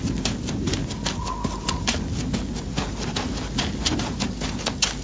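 Outdoor ambience over open fields: a steady low rumble of noise, with many irregular sharp clicks and crackles and a faint short call about one and a half seconds in.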